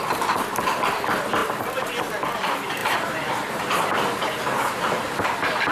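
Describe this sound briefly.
Kitchen knives chopping vegetables on cutting boards and pestles working in stone molcajetes: a dense, continuous run of small quick knocks under overlapping chatter from a group of people.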